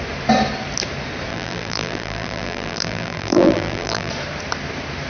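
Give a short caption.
Close-up eating sounds from someone eating rice with her fingers.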